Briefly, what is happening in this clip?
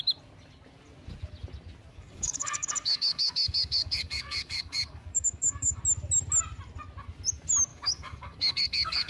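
Caged kolibri ninja (konin) sunbird singing in short, rapid, high-pitched bursts of chirps and trills, with brief pauses between them.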